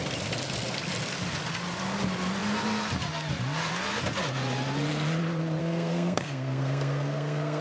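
Mitsubishi Lancer Evolution rally car's turbocharged four-cylinder engine at high revs as it slides through a loose gravel corner, with gravel spraying from the tyres. The engine note dips and swoops partway through, then climbs steadily as the car pulls away hard.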